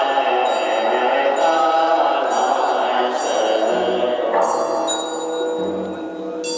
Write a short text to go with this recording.
Monks chanting in a temple in Xiangzhou, near Beijing Normal University Zhuhai (BNUZ).